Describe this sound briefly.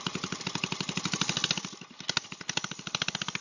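Small single-cylinder mini bike engine running hard with rapid, even firing pulses.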